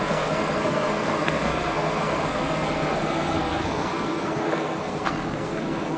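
A vehicle running steadily with engine hum and road noise.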